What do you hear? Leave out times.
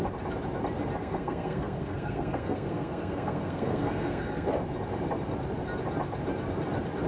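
Interior running noise of an SJ 3000 (X55) electric train travelling at speed: a steady, low rumble with occasional faint clicks, heard inside the passenger car.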